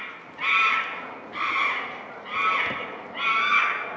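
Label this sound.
animal call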